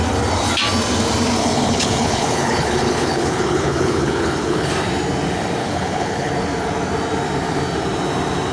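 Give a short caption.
Oil-fired boiler's burner running steadily, a constant rushing noise.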